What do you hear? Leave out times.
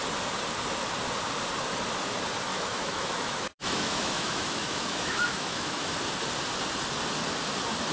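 Amicalola Falls, a cascading mountain waterfall, rushing steadily over rock.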